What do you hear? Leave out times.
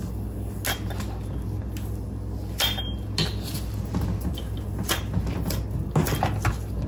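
Scattered light clicks and taps of a hard plastic Marinco 70 A trolling motor receptacle and its flip cap being handled and turned over in gloved hands, over a low steady hum.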